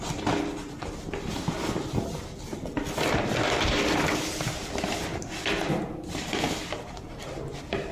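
Sheets of paper being moved and rustled, with scattered light taps and a louder bump about three and a half seconds in.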